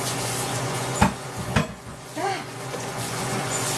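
A spoon knocking twice against a cooking pot while she stirs, over a steady hiss that drops away after the second knock. A short groaning 'ah' of disgust follows.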